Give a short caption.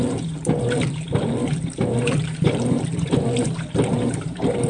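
Consul 16 kg top-load washing machine filling with water in a steady hiss.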